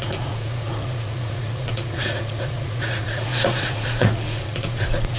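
Scattered clicks and key taps of a computer mouse and keyboard, about half a dozen sharp clicks spread over a few seconds, above a faint steady low hum.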